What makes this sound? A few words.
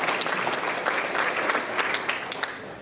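applause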